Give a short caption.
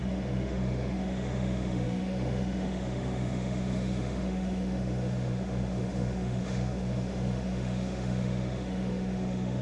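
Kubota BX1850 compact tractor's three-cylinder diesel engine running steadily.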